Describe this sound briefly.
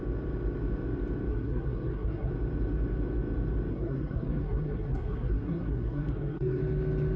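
Steady low mechanical hum and rumble with a few faint held tones.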